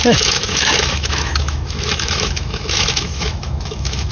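Clothing rustling and crinkling against the camera microphone as the hoodie brushes past it, over a low steady rumble. A brief voice sounds right at the start.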